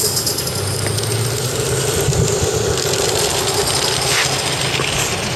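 Small model steam locomotive running on ground-level track, with steam hissing and rapid chuffing from its exhaust and the rumble of its wheels on the rails. A sharp click comes about four seconds in.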